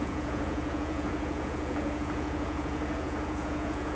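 Steady mechanical hum over a low rumble, unchanging, with a constant mid-low tone.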